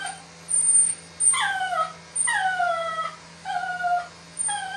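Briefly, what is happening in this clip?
Shih Tzu puppy whimpering.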